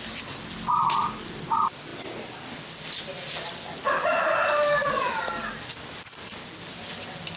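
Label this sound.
rooster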